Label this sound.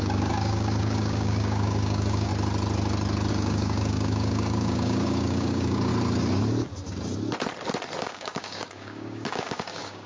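robot car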